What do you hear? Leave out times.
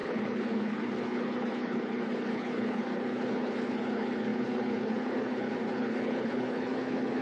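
Motorboat engine running steadily under way while towing, over a hiss of wake and wind.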